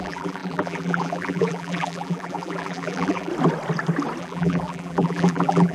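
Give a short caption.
River water rippling and splashing around a kayak's hull as it runs through a riffle.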